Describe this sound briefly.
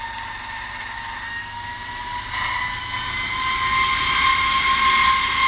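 ČD class 854 diesel railcar moving off with its train, its engine and drive whine rising slowly in pitch and growing louder as it draws past.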